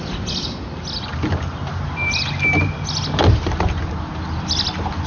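Low, steady hum of a bass boat's electric trolling motor, with a brief high whine about two seconds in. A loud sharp knock about three and a half seconds in is the loudest sound.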